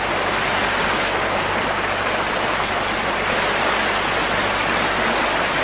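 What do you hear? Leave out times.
Small mountain brook running: a steady, even rush of flowing water.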